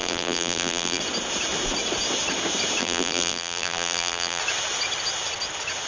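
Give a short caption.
Toy steam locomotive running along its model track, sounding like a full-size steam train.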